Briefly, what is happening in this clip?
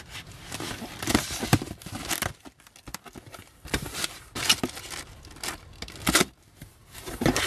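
Snap-off utility knife slicing and scraping through packing tape along the seams of a cardboard box, in irregular bursts with short pauses.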